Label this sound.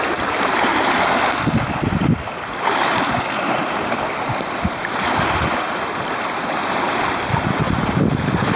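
waves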